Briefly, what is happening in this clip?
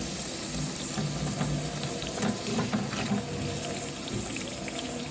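Bhatura deep-frying in hot oil in a kadhai: a steady sizzle and bubbling.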